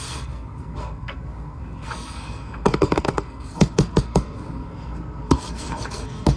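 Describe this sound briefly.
A stiff cardboard board book being handled and opened.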